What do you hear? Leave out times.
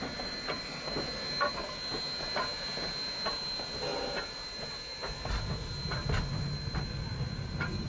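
Queensland Railways C17-class steam locomotive No. 974 and its wooden carriages rolling slowly past at close range, wheels knocking over rail joints with a low rumble.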